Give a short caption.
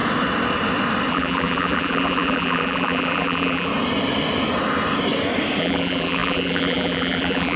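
Handheld gas blowtorch burning with a loud, steady roar, its flame played over steel to dry the moisture out of it.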